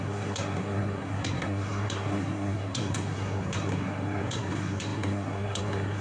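Sharp, irregular clicks, about one to two a second, of the control-panel buttons on a Chauvet COLORado Batten 144 LED light bar being pressed to step through its colour channels, over a steady low hum.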